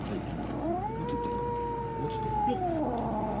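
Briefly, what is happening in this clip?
Domestic cat yowling in protest while restrained for an X-ray.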